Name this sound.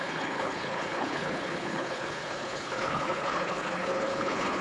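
air compressor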